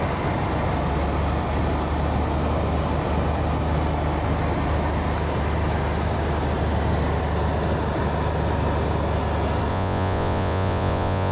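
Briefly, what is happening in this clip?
Cessna 182P's six-cylinder Continental engine and propeller droning steadily in flight over a steady hiss, a humming and growling sound.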